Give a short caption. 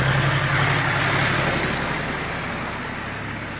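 Diesel tractor engine pulling a loaded trolley.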